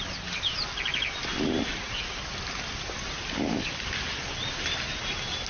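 Dawn chorus of wild birds: scattered high chirps and quick trills, with two short, lower calls about two seconds apart.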